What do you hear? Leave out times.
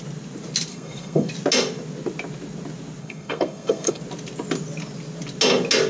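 Scattered small metallic clicks and clinks as the bolts on a ZF 8-speed transmission's oil pan are loosened and backed out by hand, to drop the pan.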